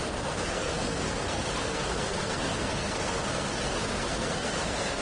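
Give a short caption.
Waterfall: the steady, even noise of falling water, with no break or change.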